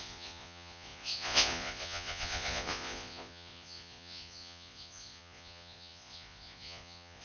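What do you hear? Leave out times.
A young monkey scrambling about a wood-and-wire-mesh cage, the mesh and wooden perch rattling and clicking in three bouts.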